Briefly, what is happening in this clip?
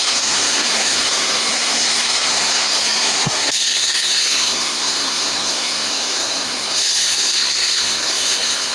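Fishing reel ratcheting as a hooked shark is brought in, over steady surf noise.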